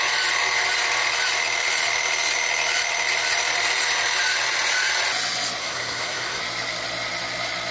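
Benchtop vertical bandsaw cutting a notch into a small piece of steel: a steady, loud machine noise with a high whine. About five seconds in it changes abruptly to a slightly quieter steady running sound, a belt sander.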